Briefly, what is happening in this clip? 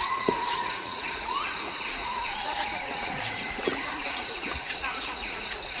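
Tropical forest ambience: insects keep up a steady high-pitched drone.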